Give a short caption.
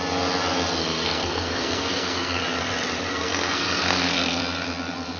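Small engines of several dernys, the motorised pacing bikes, running as the line of dernys and their cyclists rides past on the track.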